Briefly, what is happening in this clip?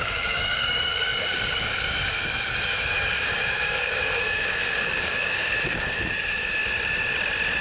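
Onsra Black Carve belt-drive electric skateboard riding along: the motors and belts whine in several tones that slowly rise and fall in pitch with speed, over a steady low rumble of wind on the microphone and wheels on the road.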